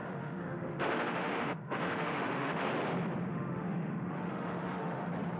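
Propeller plane's engine droning steadily, with a sudden loud rushing blast about a second in that cuts out for an instant and dies away over the next two seconds.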